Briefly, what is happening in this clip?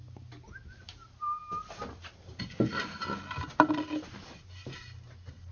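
Handling noise from the camera being picked up and moved close over the workbench, with knocks and rustling as the axe handle is taken in hand.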